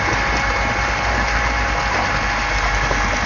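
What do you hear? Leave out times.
Garden pond pump or aerator bubbling and trickling at the water's surface, a steady water noise with a faint steady mechanical hum.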